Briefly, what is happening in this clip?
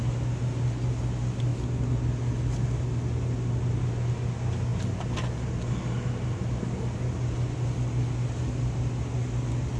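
Steady low mechanical hum, with a few light clicks and taps scattered through it.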